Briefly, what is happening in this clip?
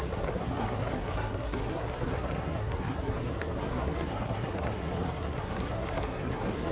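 Steady low rumble of road and wind noise from a car on the move.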